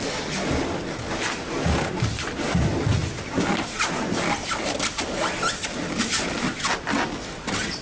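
Rough scraping and rustling as a homemade boat hull is shoved along over tires and tarps, with many small crackles and creaks throughout.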